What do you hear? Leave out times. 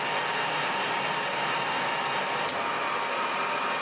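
Colchester metal lathe running steadily under power, its spindle and gear drive giving a continuous hum with several steady tones while the tool cuts a steel bar for a half-inch BSW T-bolt.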